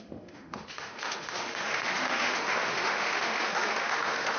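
Audience applauding: a few scattered claps at first, swelling into steady applause about a second in.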